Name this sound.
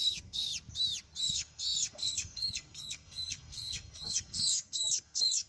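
sparrow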